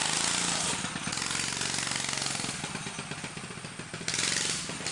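Rascal Lite mini bike's small governed engine running while the bike is ridden, its speed rising and easing with the throttle.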